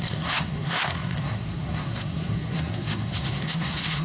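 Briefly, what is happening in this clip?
Paper planner pages being flipped and handled.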